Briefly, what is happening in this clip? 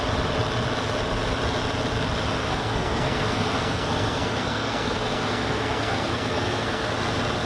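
Allis-Chalmers 190XT tractor engine running steadily under load while it powers a Gehl 750 forage harvester chopping standing corn. The engine's drone blends with the harvester's constant chopping and blowing of silage into the wagon.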